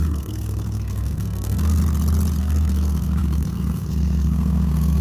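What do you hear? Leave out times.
Monster truck engines running with a deep, steady rumble, easing off briefly a couple of times.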